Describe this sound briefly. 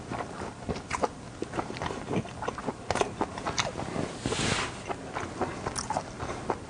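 A person chewing a mouthful of grilled beef close to the microphone: faint, scattered wet mouth clicks and smacks.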